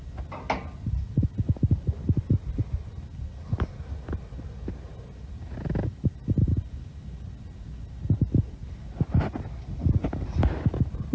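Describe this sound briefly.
Irregular low thumps and rubs from a handheld phone being moved and handled, with clear glass bowls and plates clinking as they are shifted on a store shelf.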